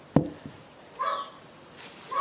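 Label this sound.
dog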